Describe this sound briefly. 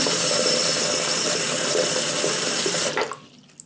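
Water tap running steadily into a sink basin, filling it with water.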